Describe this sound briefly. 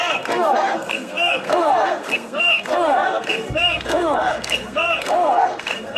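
Many men's voices shouting a rhythmic call together as they carry and bounce a Japanese portable shrine (mikoshi), the shouts overlapping without pause.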